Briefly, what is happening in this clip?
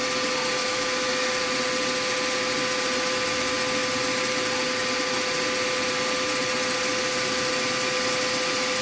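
Bench mill's spindle running at a steady pitch, a fixed whine over even motor hiss, while a 3/32-inch reamer turns in the chuck and is fed down through a small drilled hole in a brass carburettor body.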